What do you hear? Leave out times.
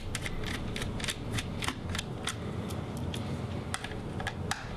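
Phillips screwdriver backing out the screws of a laptop's metal hard-drive caddy: a run of irregular light clicks and ticks from the driver tip in the screw heads and against the caddy and plastic case, over a steady low rumble.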